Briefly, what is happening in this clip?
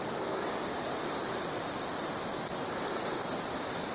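Steady, even hiss with a few faint clicks.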